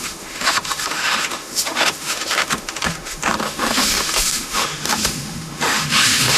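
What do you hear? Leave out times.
Irregular rustling and scraping of rope being hauled and wrapped tight around wooden logs to lash them onto a shelter frame.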